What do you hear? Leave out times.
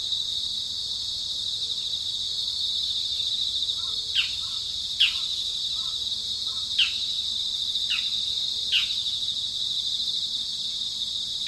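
Birds calling over a steady high-pitched insect drone.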